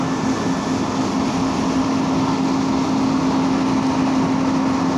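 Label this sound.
combine harvester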